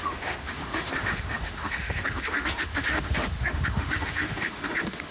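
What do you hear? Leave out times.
A large flock of ducks quacking, many short calls overlapping, as the birds crowd in for thrown bread.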